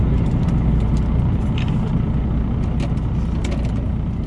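Fishing boat's engine running steadily with a deep, even rumble, with a few light clicks scattered through it.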